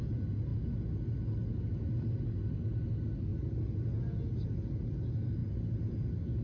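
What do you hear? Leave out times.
Jet airliner's engines and cabin noise heard from inside the cabin while the plane taxis: a loud, steady low rumble.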